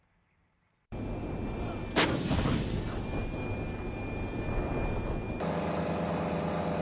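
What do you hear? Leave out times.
M109 Paladin self-propelled howitzers firing: three sharp cannon blasts.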